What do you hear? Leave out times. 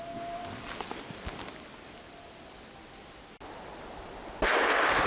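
A volley of about five or six gunshots from hunting guns during a moose drive, each shot rolling away in a long echo.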